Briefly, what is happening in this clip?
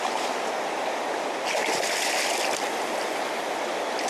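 Fast river current rushing steadily.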